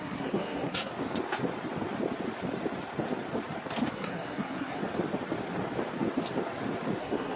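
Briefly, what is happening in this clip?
Steady mechanical background noise in a garage, broken by scattered sharp metallic clicks and clinks of hand tools working on the engine.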